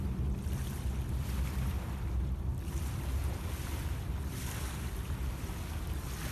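Wind buffeting the microphone with a steady low rumble, over small lake waves washing onto a pebble beach in soft surges every second or two.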